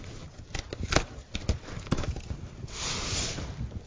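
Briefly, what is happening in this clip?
Sanding boards clicking and knocking on a workbench and a cardboard shipping box being handled.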